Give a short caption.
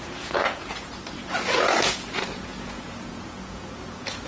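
Pages of an illustrated children's book being turned and handled: a handful of short papery rustles.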